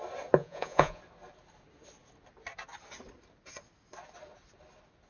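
Paper pages of a coloring book being turned by hand: a short rustle with two sharp snaps of the page about half a second in, then lighter rustling and tapping as the new page is smoothed flat.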